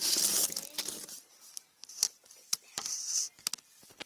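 Rustling and knocks of a phone being handled and moved around right against its microphone. There is a loud rush of rustle in the first second, scattered small knocks after it, and a sharp knock near the end.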